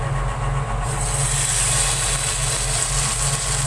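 Masala-coated pomfret laid into hot oil on a nonstick tawa: the oil starts to sizzle suddenly about a second in, then sizzles steadily as the fish fries.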